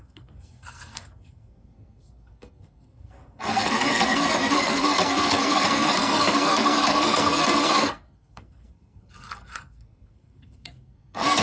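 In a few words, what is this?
sewing machine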